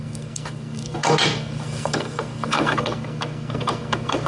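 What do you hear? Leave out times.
Hand ratchet with a T25 Torx bit clicking in short irregular runs as M5 screws are backed out of a motorcycle's plastic front side panel. A steady low hum runs underneath.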